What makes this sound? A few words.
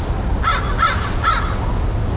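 crow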